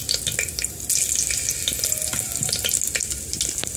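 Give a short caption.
Whole spices, a bay leaf among them, sizzling and crackling in hot oil in an aluminium pressure cooker: the tempering stage, where the spices splutter in the oil.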